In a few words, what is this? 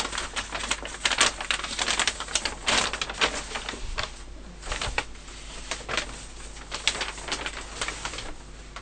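poster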